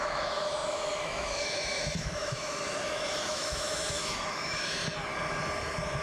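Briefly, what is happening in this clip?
Jet engines of Air Force One, a Boeing 707, running on the ground with a steady high whine.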